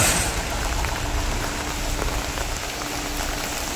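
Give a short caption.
Steady rain falling, an even hiss throughout.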